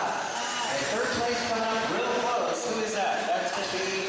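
A man's voice talking in a large echoing hall, over the steady running noise of electric RC short course trucks on a dirt track.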